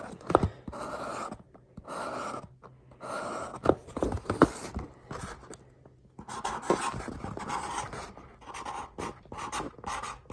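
Marker pen writing a number and a signature: a run of short strokes with brief pauses between them and a few sharp taps.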